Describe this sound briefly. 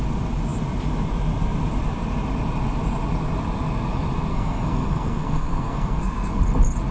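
Steady road noise inside a moving car on a wet road: a low rumble of engine and tyres with a continuous hiss.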